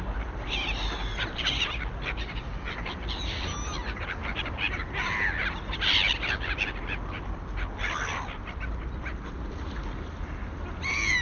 Most Groszowy w Opolu, Opole, Polska - (44) Ducks quacking near the Groszowy Bridge
Ducks quacking near the Groszowy Bridge.
binaural recording with Soundman OKM + Zoom H2n
sound posted by Katarzyna Trzeciak
województwo opolskie, Polska, 13 November 2016